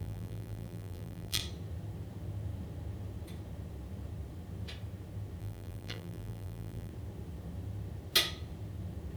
cast iron stove cooling down - cooling down
The sound of the fantastic Morso Stove cooling down